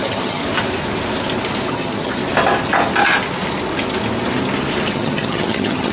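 Mantis shrimp deep-frying in a wok of hot oil, a steady sizzle. A metal ladle and strainer knock against the wok a few times, loudest about two to three seconds in.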